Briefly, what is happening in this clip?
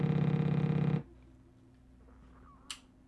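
DMR handheld radio keyed up for a hotspot bit-error-rate calibration: a short beep.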